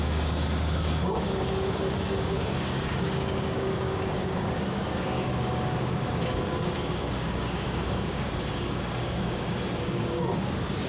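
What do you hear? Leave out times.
City bus with a CAT C7 diesel and a very loud ZF six-speed automatic gearbox, pulling away.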